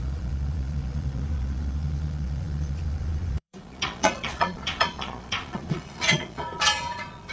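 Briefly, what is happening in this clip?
Machinery running with a steady low rumble.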